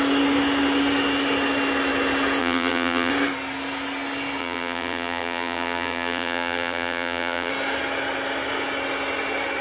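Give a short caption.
Black+Decker electric hand mixer running steadily on low speed, its beaters shredding cooked chicken breasts in a slow cooker full of sauce.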